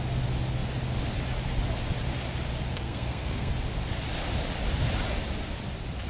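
Surf breaking and washing over the rocks at the foot of a seawall, a steady rushing noise, with wind buffeting the microphone.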